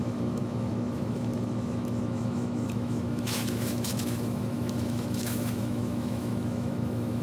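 A steady low mechanical hum, with brief rustling noises about three and five seconds in.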